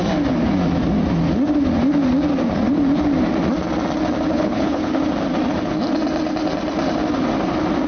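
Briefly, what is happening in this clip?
A field of Porsche 911 GT3 Cup race cars pulling away on a formation lap, many flat-six engines running at low revs together with their pitches wavering up and down.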